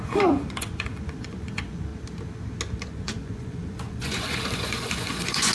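Battery-powered toy mini drill whirring as it drives a plastic bolt, starting in the last second and a half, after a few light clicks of plastic parts being handled.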